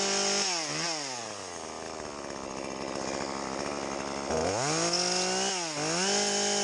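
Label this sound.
chainsaw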